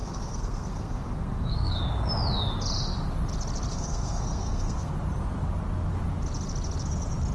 Cra. 8 ## 107 - 41, Bogotá, Colombia - Santa Ana wets
In this audio you will hear many sounds such as the sound of birds, cars passing, a person's footsteps, a dog's footsteps, wind, a person's cleaning dishes in his apartment
Región Andina, Colombia, 23 May 2021, 06:30